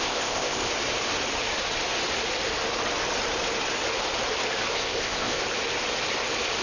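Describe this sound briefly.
Steady rush of water flowing in a recirculating fish-tank system, with a faint steady hum underneath.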